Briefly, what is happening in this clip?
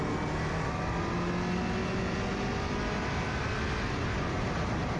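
Subaru GC8 Impreza rally car's flat-four engine accelerating hard at speed, over steady road and wind noise.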